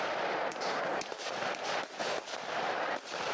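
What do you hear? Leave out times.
Aerial fireworks display.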